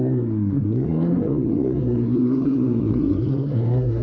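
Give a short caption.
Motocross bike engine heard from the onboard camera, running hard with its pitch rising and falling over and over as the throttle is opened and closed through the track's turns and straights.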